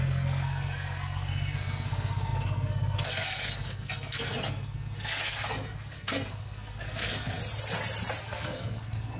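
Six-wheel dump truck's diesel engine running at raised revs to work the hydraulic tipper as the bed lifts. From about three and a half seconds in, the load of soil and rock slides out of the tail in a run of rushing, clattering pours, and the engine drops back near the end.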